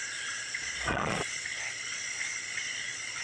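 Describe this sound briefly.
Lion roaring.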